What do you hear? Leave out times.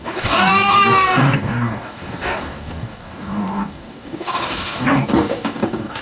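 A lamb bleating.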